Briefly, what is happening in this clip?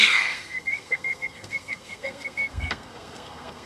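High whistled birdsong: quick runs of short chirps and arched, slurred notes, repeating throughout.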